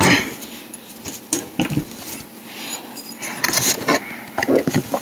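A long screw being driven by hand into an RC truck's chassis, with small tool clicks and scrapes of metal on plastic. A single sharp knock comes right at the start, and faint scattered clicks follow.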